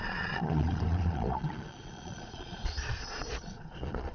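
Muffled underwater noise from a diver's camera at depth: a fluctuating low rumble, with a brief thin high whine at the start and again about three seconds in.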